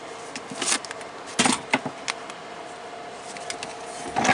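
Hands rummaging through coaxial antenna cables and parts: scattered rustles and light clicks, growing busier near the end, over a faint steady hum.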